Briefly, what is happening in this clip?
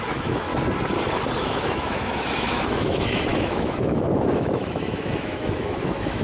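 City street traffic.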